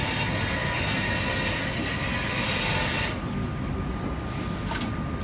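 Motor-driven glass turntable turning on its rollers: a steady mechanical whir with a hiss, which stops abruptly about three seconds in. A couple of short, sharp clicks follow.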